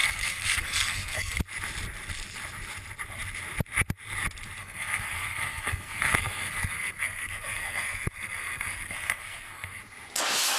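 Rushing snow and wind buffeting a snowboarder's helmet camera as he is tumbled in an avalanche: a low rumble with scattered knocks and thumps on the camera. Near the end it cuts suddenly to a steady hiss.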